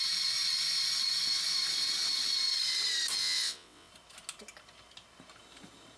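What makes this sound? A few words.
toy electric motor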